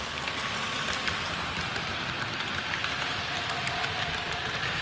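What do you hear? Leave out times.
H0-scale model train running along the layout track: a steady rattling hiss of small wheels on the rails and the running motor, with brief faint whistling squeals now and then.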